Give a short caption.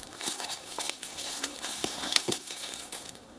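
Plastic shrink wrap on a sealed trading card box crinkling under handling fingers: an irregular run of small sharp crackles.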